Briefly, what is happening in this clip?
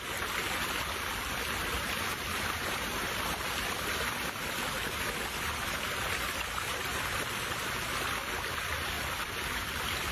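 Shallow water running steadily along a muddy irrigation ditch, a constant rush with no break.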